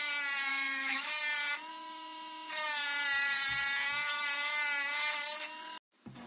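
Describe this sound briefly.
A small engraver pen (mini rotary tool) runs with a steady high motor whine as its bit cuts the pattern lines into the wooden knife handle.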